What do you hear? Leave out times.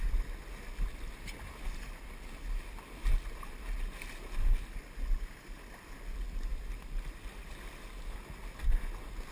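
Muffled low rumble and irregular dull thumps from a GoPro sealed in its waterproof housing on a fishing rod, knocked about while a hooked pink salmon is played.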